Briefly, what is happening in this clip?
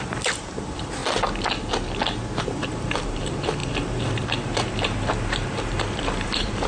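A person biting and chewing a chicken sandwich with lettuce on soft white bread, picked up close by a clip-on microphone: a run of small, sharp, irregular crunching clicks.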